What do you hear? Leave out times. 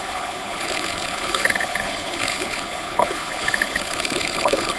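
Steady rush of wind and water from a small outboard-powered fishing boat running through choppy sea.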